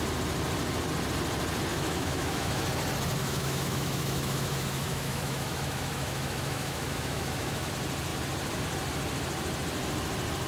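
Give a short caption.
Helicopter in flight heard from inside the cabin: a loud, steady drone of the engine and rotor with a constant low hum.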